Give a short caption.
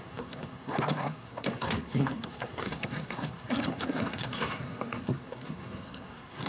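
Irregular small clicks, taps and rustles of fingers fitting a rubber drive belt over the pulleys inside a Sony CDP-CX350 CD changer's opened chassis.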